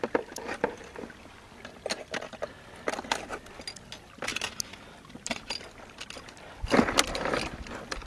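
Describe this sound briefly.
Wet splashing and sloshing in shallow water and mud, with irregular clicks, knocks and rustles, as a trapped beaver and a steel foot trap on a rebar drowning rod are handled.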